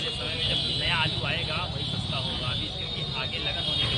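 Mostly speech: voices talking over a steady background noise.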